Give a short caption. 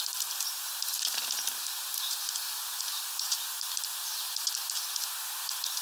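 A great tit pecking at peanuts through a mesh feeder bag.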